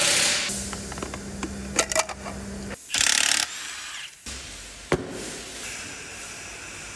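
A cordless impact wrench on wheel bolts, running in several short bursts, with a sharp knock about four and a half seconds in.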